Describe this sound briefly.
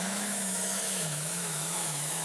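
Pulling tractor's diesel engine at full power, hauling a weight-transfer sled. Its pitch holds steady.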